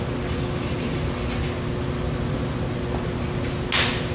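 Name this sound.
drawing on paper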